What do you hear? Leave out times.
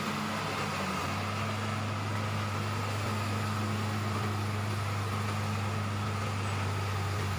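Crawler bulldozer's diesel engine running hard while the blade cuts and pushes soil. Its note drops and picks up again several times as the load changes.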